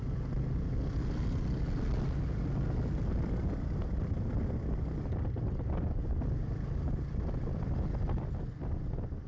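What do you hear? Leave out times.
A motorcycle engine running as the vehicle rides along, heard from on board, with heavy low wind rumble on the microphone.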